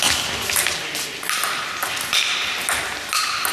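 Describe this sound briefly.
Table tennis rally: the ball clicking sharply off the bats and the table in quick succession.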